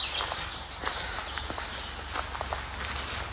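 Footsteps of a hiker walking on a dry, leaf-littered dirt forest trail, a series of light irregular crunches and scuffs.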